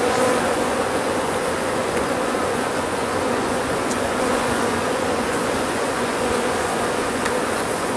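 Honeybees buzzing in a steady, even hum around an open hive, a colony stirred up by a frame inspection and smoking.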